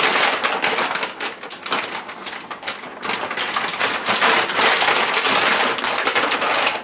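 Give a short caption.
Cabbage leaves being peeled off the head with scattered crisp snaps.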